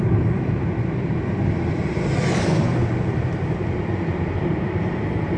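Steady road and engine noise inside a moving car, a low rumble with a brief hiss that swells and fades about halfway through. It cuts off abruptly near the end.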